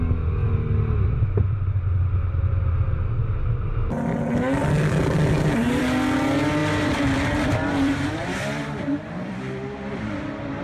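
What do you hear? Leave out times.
Race-built R35 Nissan GT-R's 4.3-litre twin-turbo V6, running on methanol.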